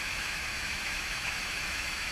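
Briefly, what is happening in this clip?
Whitewater rapids rushing steadily, the churning water of a river falling through a rocky drop.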